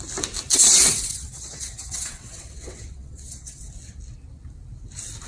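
A strap on a trolling motor's shaft being pulled open with one short, loud rip about half a second in, like hook-and-loop tearing apart, followed by faint rustling as the strap is handled.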